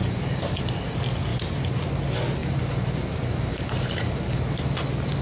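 Close-miked eating: chewing with short wet mouth clicks, then sips of broth from a cup of cold Busan-style wheat noodles (milmyeon).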